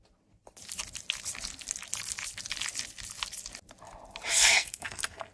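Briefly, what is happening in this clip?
Close-miked eating of bacon mac and cheese spaghetti: the noodles are slurped and chewed with wet mouth clicks, and several sharper, louder slurps stand out.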